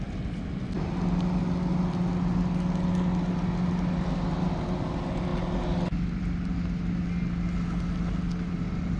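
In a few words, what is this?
motor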